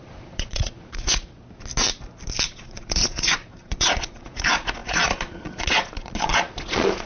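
Protective plastic film being worked loose from a stainless steel dishwasher door, scored along its edges with a razor knife: a run of short, sharp tearing sounds, about two a second.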